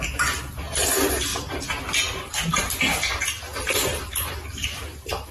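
Eating at the table: noodles slurped and chewed, with small scrapes and clinks of spoons in metal bowls, in short irregular bursts.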